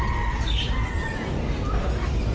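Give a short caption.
Chickens and other caged birds calling and squawking over steady low background noise.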